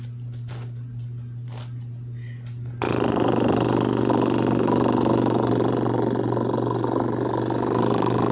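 A steady, rough rasping noise that begins abruptly about two and a half seconds in and cuts off just before the end, after a few faint clicks in near silence.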